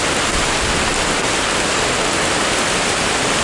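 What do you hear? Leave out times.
Steady hurricane rain falling through trees.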